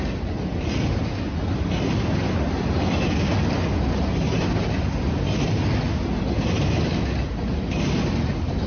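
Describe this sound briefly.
Double-stack intermodal freight train passing close by.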